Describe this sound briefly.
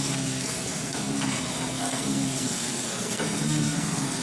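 Steady hiss with a low hum that comes and goes, and a few light metallic clicks as nuts are run onto the bracket bolts by hand, finger tight.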